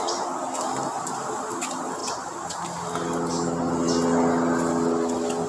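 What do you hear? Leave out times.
Outdoor background with small birds giving short high chirps scattered throughout.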